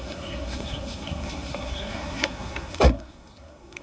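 Small birds chirping over a steady low outdoor rumble, then a car door of a Volkswagen Polo shuts with one loud thud about three seconds in.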